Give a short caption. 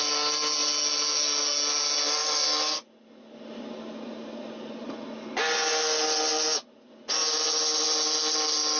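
Jigsaw running in about six stretches that stop and start abruptly, the first the longest, trimming the edge of an HVAC return vent down to fit.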